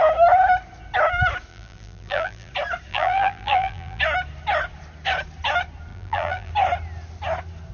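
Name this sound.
dog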